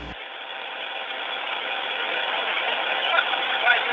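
Steady whirring hum of the space station's cabin fans and equipment, heard through thin, narrow-band downlink audio and slowly getting louder.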